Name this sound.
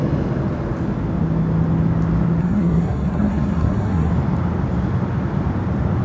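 vehicle engine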